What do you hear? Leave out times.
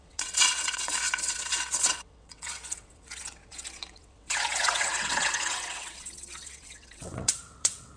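Water running and pouring into an enamel pot of eggs, with metal clinks from a wire strainer against the pot.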